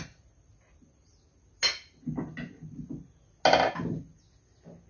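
Metal spoon knocking and scraping against cooking pots and a plate while food is dished out: three sharp metallic clinks, the loudest about two seconds in, with quieter clatter between them.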